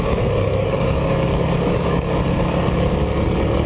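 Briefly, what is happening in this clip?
Ducati L-twin motorcycle engine running at road speed, its pitch drifting up and down with the throttle, under a steady rush of wind noise.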